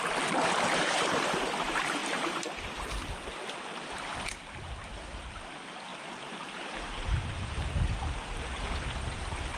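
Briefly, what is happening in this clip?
Shallow stream water running over a gravel riffle.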